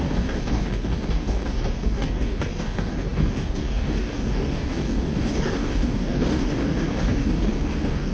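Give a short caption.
Empty steel coal hopper cars of a freight train rolling past close by, a steady run of wheel clicks and rattling on the rails.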